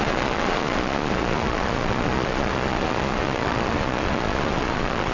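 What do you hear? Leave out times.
Waterfall water rushing in a steady, even noise.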